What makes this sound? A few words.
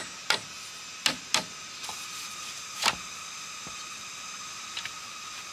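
machete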